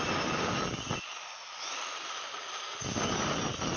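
Handheld electric cutter machine running at full speed as its blade cuts a shallow groove along the edge of a laminated plywood door panel, making the recess for a piano hinge. It gives a steady high whine over a grinding cutting noise.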